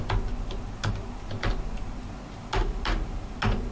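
Computer keyboard being typed on: a run of irregular keystroke clicks, a few struck harder than the rest.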